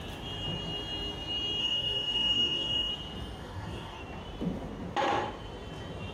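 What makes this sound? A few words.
cabinet door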